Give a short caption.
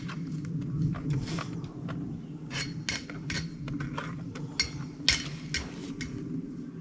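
Irregular light metallic clicks and clinks as rifle cartridges and gear are handled and sorted.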